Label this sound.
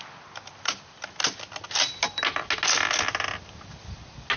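rifle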